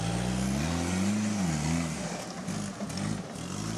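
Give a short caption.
Engine of a tube-frame off-road buggy.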